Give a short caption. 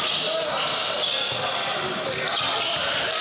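Live basketball game sound in a gym: a ball dribbling on the hardwood under indistinct shouting and chatter from players and spectators, echoing in the hall.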